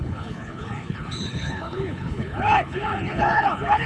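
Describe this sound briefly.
Overlapping, unintelligible voices of players and sideline spectators calling out on an outdoor soccer pitch.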